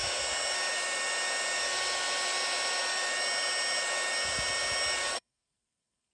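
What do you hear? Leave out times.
Small hobby heat gun blowing hot air onto heat-shrink tubing.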